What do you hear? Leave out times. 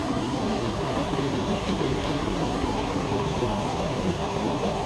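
Steady rush of a shallow river flowing over rapids.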